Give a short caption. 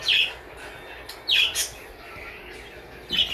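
A small bird chirping repeatedly.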